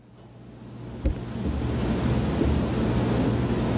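A loud, steady rushing noise swells in over the first two seconds and then holds. A single sharp knock comes about a second in.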